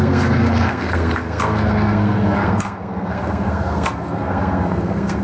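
Piston engine of a single-engine propeller warbird in flight, a steady drone whose pitch and loudness drop about two and a half seconds in as the aircraft moves away. Faint scattered clicks sound over it.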